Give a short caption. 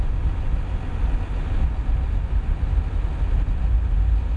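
Heavy diesel machinery running with a steady low engine sound.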